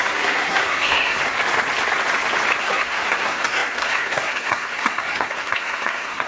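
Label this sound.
applause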